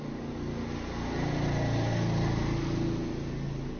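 A passing motor vehicle's engine hum, swelling to a peak about two seconds in and then fading.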